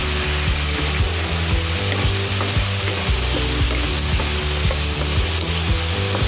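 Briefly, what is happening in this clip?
Sliced pork ear, onion and chili sizzling in a hot nonstick wok, stirred and scraped round with a wooden spatula.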